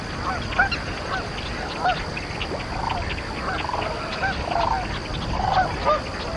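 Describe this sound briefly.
A flock of geese honking, many short calls overlapping and scattered throughout, over a low steady rumble.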